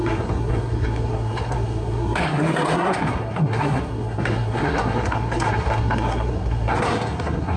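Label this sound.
engine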